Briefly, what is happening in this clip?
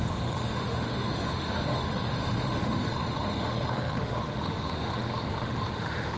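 Scania G410 cement bulk tanker's diesel engine running steadily at low revs as the truck creeps down a slippery slope.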